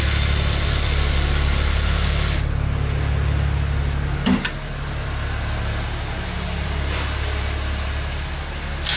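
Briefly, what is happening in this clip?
A steady low mechanical hum runs under three bursts of hissing.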